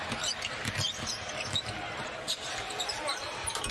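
Basketball being dribbled on a hardwood court, a few short thuds, with sneakers squeaking and the arena crowd murmuring behind.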